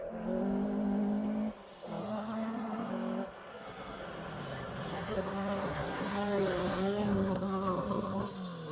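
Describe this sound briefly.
Rally cars coming along a gravel stage one after another, engines revving hard, the pitch climbing and dropping sharply with each gear change and lift off the throttle.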